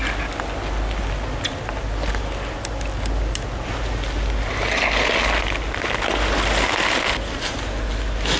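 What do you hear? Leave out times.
Irregular rustling and crackling in dry leaf litter, in several bouts with scattered sharp clicks.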